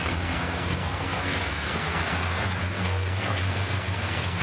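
Engines of diesel race trucks running hard as they pass in a pack: a loud, steady low drone.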